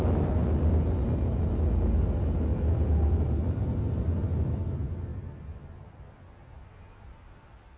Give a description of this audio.
(Tunnel, Pipe structure, Monday, binaurals)